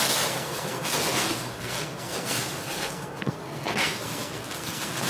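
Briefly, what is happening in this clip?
Soft rustling and shuffling noises in irregular bursts.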